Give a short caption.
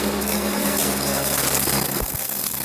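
Sanitaire commercial upright vacuum running on carpet with a steady motor drone.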